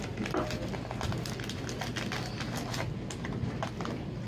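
A Jell-O box being prodded and torn open with a fork: crinkling and crackling with scattered sharp clicks, the loudest about half a second in.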